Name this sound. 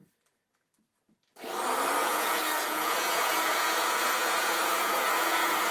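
power planer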